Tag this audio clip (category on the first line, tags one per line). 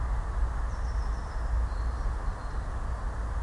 Soundscapes > Nature
nature
field-recording
alice-holt-forest
raspberry-pi
meadow
natural-soundscape
soundscape
phenological-recording